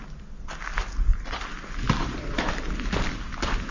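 Footsteps of someone walking on a rough, stony mine-tunnel floor, about two steps a second, starting to come through clearly a little under a second in, over a low steady rumble.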